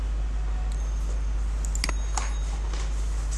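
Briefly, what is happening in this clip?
Computer mouse clicks.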